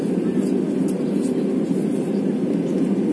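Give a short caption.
Steady cabin noise of an Airbus A320-family airliner taxiing, heard from inside the cabin: the even hum of the jet engines at low taxi thrust, holding level without rising.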